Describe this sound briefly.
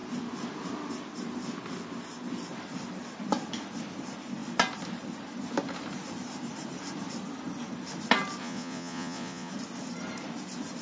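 Hands rubbing a coarse powder through a perforated steel sieve in a steel bowl: a steady scratchy rustle, broken by a few sharp metallic clinks of steel on steel.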